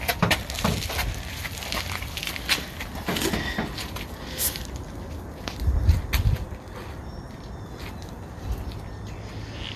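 Fabric car cover rustling and crackling as it is handled and pulled back, with footsteps and scattered small clicks. A low rumble, the loudest part, comes about six seconds in.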